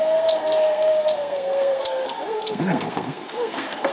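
Zipline trolley running along the steel cable under a rider's weight: a single steady whine that slowly drops in pitch and fades out a little over halfway through. Light clicks run through it, and a brief distant voice comes near the end.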